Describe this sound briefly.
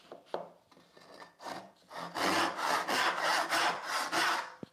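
Western-style backsaw (a joinery crosscut saw) cutting across the grain of a maple tenon shoulder.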